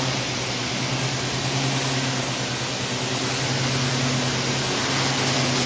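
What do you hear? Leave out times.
Pressure washer running steadily, its pump humming under the hiss of the water jet blasting wet muck off a shed floor.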